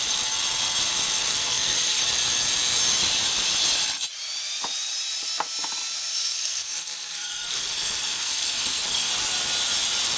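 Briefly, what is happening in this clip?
Electric angle grinder grinding and cutting into steel chain links. The motor's whine rises and falls with the load, and it breaks off several times and spins back up.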